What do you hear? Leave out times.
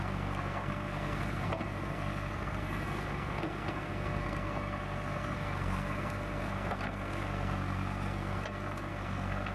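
JCB 3DX backhoe loader's diesel engine running steadily under load as the backhoe arm digs, with occasional sharp cracks of banana stems and debris being crushed and torn out.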